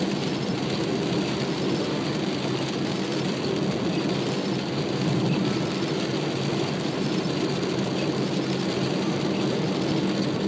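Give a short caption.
Steady road noise heard inside a moving car on a rain-soaked road: tyres on the wet surface and engine running, with no clear breaks.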